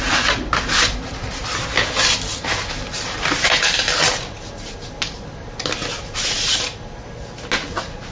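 Packaging of a pack of vinyl decals being opened and the decal sheets handled: irregular rustling and crinkling with many sharp clicks, busiest in the first half.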